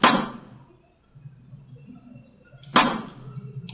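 Two single drum hits from a software drum kit, each sounded as a MIDI note is clicked in the Cubase piano roll; the second comes about two and a half seconds after the first.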